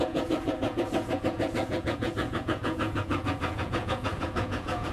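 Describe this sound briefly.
Narrow-gauge steam locomotive hauling a passenger train past.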